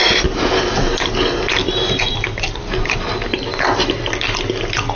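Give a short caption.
Close-miked wet chewing and lip smacking of a person eating mutton curry and rice by hand, full of small mouth clicks.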